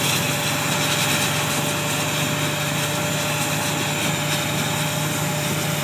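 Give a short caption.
John Deere S670 combine harvester running steadily while threshing wheat, its engine and machinery making a continuous drone with a steady whine over it.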